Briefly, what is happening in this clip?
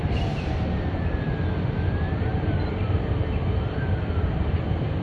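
Outdoor ambience: a steady low rumble, with the faint rising and falling wail of a distant siren over it, and a few short bird chirps.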